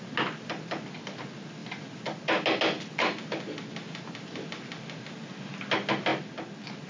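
Kitchen utensils clinking and knocking against bowls and cups at a worktable: irregular sharp taps in small clusters, the loudest near the end.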